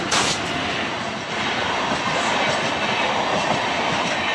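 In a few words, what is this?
train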